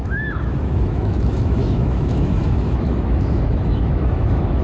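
Steady low rumble of outdoor city-park ambience. One short chirp rises and falls about half a second in.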